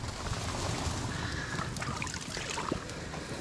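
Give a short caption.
Inflatable PVC boat moving among dry reeds: reed stalks and camouflage netting rustle and crackle against the boat while water sloshes around the hull.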